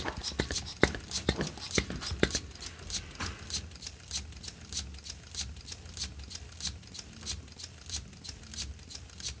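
Lego pneumatic air engine running on compressed air: a steady rapid train of short air puffs and clicks, about four a second, from its cylinder and valve working as the flywheel turns.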